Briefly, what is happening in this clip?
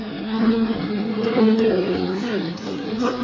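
Many honeybees buzzing around their hive: a dense, steady hum that wavers slightly in pitch.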